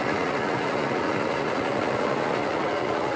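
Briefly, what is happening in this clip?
Engine-driven rice paddy thresher running steadily.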